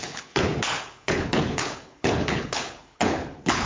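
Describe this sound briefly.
Step dancers stomping their feet and clapping in a steady rhythm.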